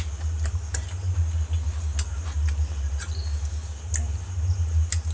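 A person eating: scattered sharp mouth clicks and smacks of chewing, about one or two a second and unevenly spaced. Under them run a steady low hum and a faint, steady high-pitched whine.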